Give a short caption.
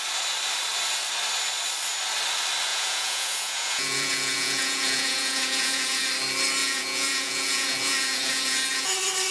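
Power tools grinding a pattern-welded steel jew's harp frame, in several short cuts.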